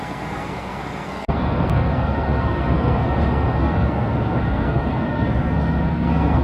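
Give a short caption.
A red regional passenger train moving alongside a station platform, a steady rushing noise.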